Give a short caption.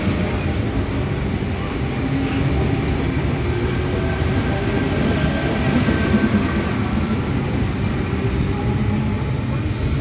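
Sydney Trains Tangara electric passenger train running past on the adjacent track.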